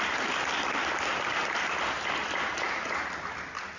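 Audience applauding, the clapping dying away toward the end.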